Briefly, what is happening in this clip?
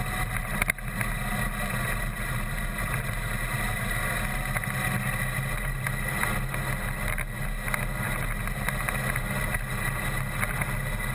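Vehicle engine running steadily at an even cruising speed while driving over a rough gravel dirt track, with frequent small knocks and rattles from the bumpy surface.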